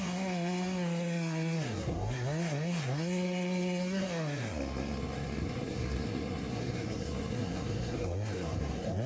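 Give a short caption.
Chainsaw revved up and down in repeated quick throttle bursts while felling walnut trees, over the steady run of a diesel machine's engine.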